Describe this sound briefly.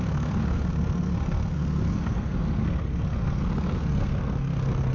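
Yamaha Grizzly 700 ATV's single-cylinder four-stroke engine running steadily while riding a dirt trail, its pitch rising and falling a little with the throttle.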